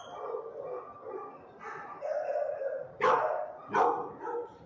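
Several shelter dogs barking in the kennels, with two loud, sharp barks about two and a half and three and a half seconds in over steady background barking.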